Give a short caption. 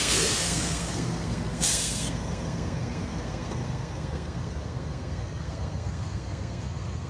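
A CSX GE C40-8 diesel-electric locomotive and a trailing EMD SD40-2 passing at close range, their diesel engines running in a low rumble that swells as they come by. Several short hisses of air break through, typical of a freight train's air brake system.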